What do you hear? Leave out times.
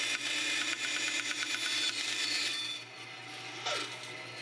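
Vertical bandsaw cutting hinge loops off a metal piano hinge: a steady motor hum under a harsh, rasping cutting noise.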